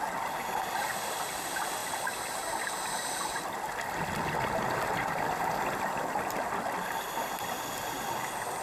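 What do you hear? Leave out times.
Underwater sound of scuba regulator breathing.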